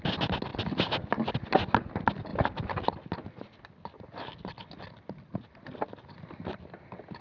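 Mountain bike rattling and knocking as it rolls slowly over a rocky dirt trail, tyres crunching on grit and stones, with irregular clicks. Busiest in the first half, thinning out as the bike comes to a stop.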